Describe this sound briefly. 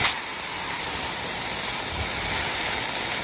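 Dental air-water syringe spray and suction hissing steadily while a tooth is rinsed.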